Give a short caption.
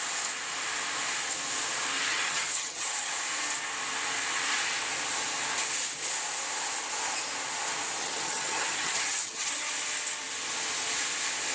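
6 kW fiber laser cutting head cutting 6 mm stainless steel sheet: a steady loud hiss of assist gas blowing through the nozzle and kerf, with a faint steady tone underneath and brief swells now and then.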